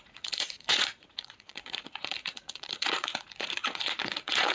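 Foil wrapper of a Pokémon TCG booster pack crinkling and tearing as it is opened by hand, in irregular crackly bursts with a sharp loud crackle about a second in.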